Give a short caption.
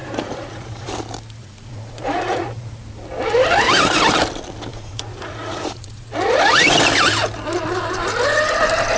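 RC4WD Marlin scale crawler's brushless motor and geared drivetrain whining as it crawls over sandstone.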